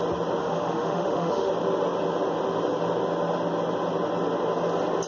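Water running from a bathtub tap: a steady rushing hiss that stops abruptly near the end.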